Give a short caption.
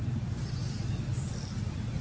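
Outdoor background: a steady low rumble with short, high chirps scattered throughout.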